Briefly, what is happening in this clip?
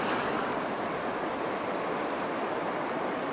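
Ocean waves breaking on a sandy beach.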